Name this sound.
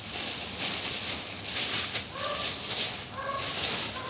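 rustling packets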